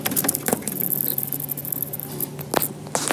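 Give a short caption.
Handling noise from an old door-popper solenoid and its wires being pulled out of a truck door: scattered clicks, small knocks and rustling.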